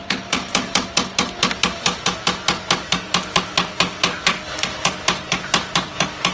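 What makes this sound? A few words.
glass tapping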